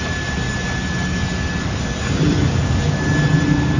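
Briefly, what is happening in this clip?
Steady drone of a running motor or engine that grows louder.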